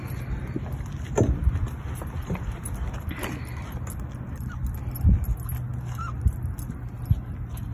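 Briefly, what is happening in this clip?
A bunch of keys jingling in small, irregular clinks as a puppy tugs and bites at them.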